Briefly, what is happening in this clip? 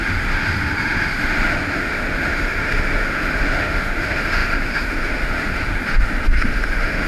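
Skis sliding over groomed snow with a steady rushing hiss of wind and snow.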